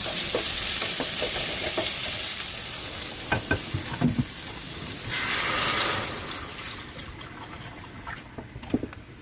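Pieces of meat sizzling as they are stir-fried in a hot stainless steel pan, with a few sharp knocks of the spatula against the pan about four seconds in. The sizzle dies away near the end as water is poured into the pan.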